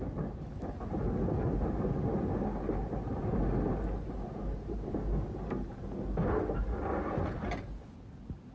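Plow truck pushing snow with its blade: engine running under a steady scraping noise of blade and snow. There is a knock at the start and another about six seconds in, and the noise drops off near the end.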